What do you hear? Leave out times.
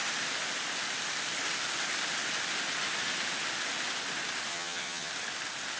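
Rain falling steadily, a dense, even hiss with no separate drops or thunder standing out.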